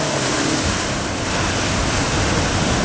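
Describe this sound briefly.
Mitsubishi Triton pickup fording a river: a loud rush and splash of water from the bow wave.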